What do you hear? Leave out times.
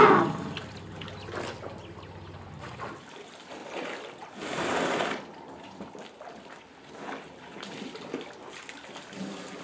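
African savanna elephants calling at a waterhole.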